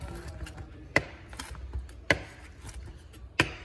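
Chef's knife slicing through a crispy breaded fried chicken breast on a wooden cutting board: the crust crackles under the blade and each stroke ends in a sharp knock on the board, three times a little over a second apart.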